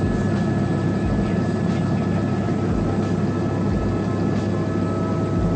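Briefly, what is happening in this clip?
Helicopter turbine and rotor heard from inside the cabin in flight.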